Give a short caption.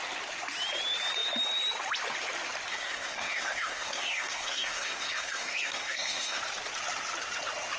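Bird calls, many short whistled chirps and down-slurred notes, over the steady rush of a shallow river.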